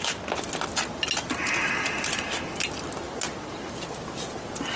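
Light metallic clinks and rattles of a rusted, flaking brake dust shield being handled against the front steering knuckle, a few sharp clicks over the first three and a half seconds, then quieter.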